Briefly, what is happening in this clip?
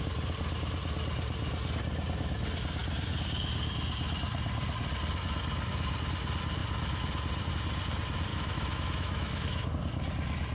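2000 Harley-Davidson Night Train's Twin Cam 88B V-twin engine idling steadily.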